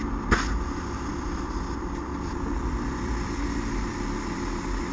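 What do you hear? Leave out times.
Abrasive media blasting.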